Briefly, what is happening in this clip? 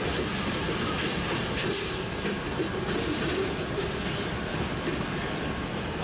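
Covered hopper cars of a sand train rolling past on the rails: a steady rumble of wheels on track with scattered clicks and clanks from the wheels and couplers.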